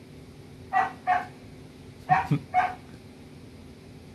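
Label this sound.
dog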